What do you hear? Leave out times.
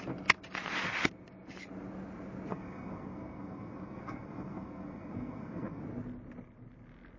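Car engine and road noise heard from inside the cabin while driving, a steady hum with a low drone.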